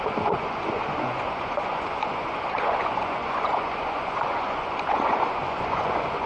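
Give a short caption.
Kayak paddling on a creek: irregular paddle splashes over a steady wash of moving water.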